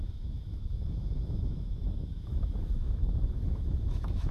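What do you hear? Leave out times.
Wind rumbling and buffeting on the microphone, uneven and strongest in the low range.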